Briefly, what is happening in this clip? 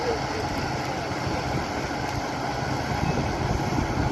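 Crane truck's engine running steadily with a low hum, driving its hydraulic loader crane while the grab holds a small boat aloft.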